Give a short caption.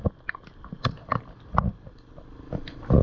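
Raindrops striking the action camera's housing: dense, irregular sharp clicks and taps over the low steady rumble of the Yamaha Serow 225's single-cylinder engine and the wind.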